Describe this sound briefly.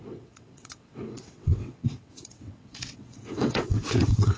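Small clicks, taps and rustles from hands handling a small plastic model locomotive and a paper instruction sheet.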